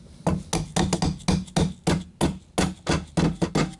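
Rubber mallet tapping a metal trim ring down onto a KitchenAid stand mixer's head: a quick series of light knocks, about four a second, starting about half a second in.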